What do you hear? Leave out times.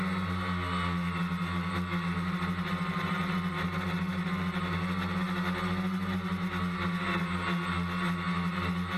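Multicopter's electric motors and propellers, heard from the onboard camera as a loud, steady hum.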